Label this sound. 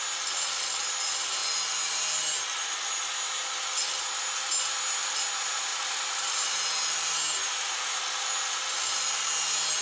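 angle grinder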